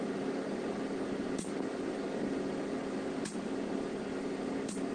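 Three sharp snaps, about one and a half to two seconds apart, of a .22 Karma Red Panda PCP air rifle firing 33-grain slugs into a paper target. A steady hum runs underneath.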